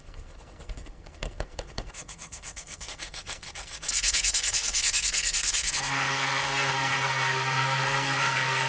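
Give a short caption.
Small brass parts being scrubbed and abraded, with scattered scratches that turn into rapid scratching strokes.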